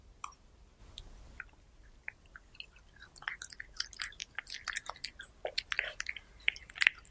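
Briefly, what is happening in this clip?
Domestic cat chewing chunks of raw meat close to the microphone.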